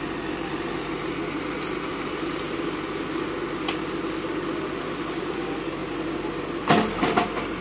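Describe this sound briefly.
Diesel engine of an Escorts backhoe loader running steadily as it digs and dumps soil, with a tractor's engine running alongside.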